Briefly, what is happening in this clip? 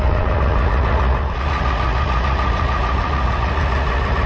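Pickup truck engine idling steadily, with a few separate knocks along the way.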